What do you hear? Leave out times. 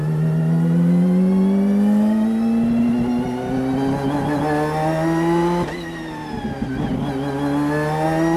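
The 1991 Mazda RX-7 GTO race car's four-rotor rotary engine, heard from inside the cockpit.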